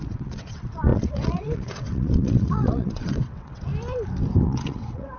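Footsteps and a kick scooter rolling on a tarmac path, with scattered clicks under an uneven low rumble, and short arched calls now and then.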